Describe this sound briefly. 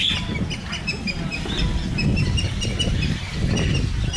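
Many birds chirping at once, short high calls overlapping without a break, over a low rumble.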